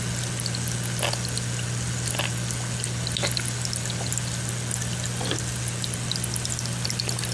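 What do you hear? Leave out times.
Aquarium filter running: water pouring and trickling steadily over a constant low hum.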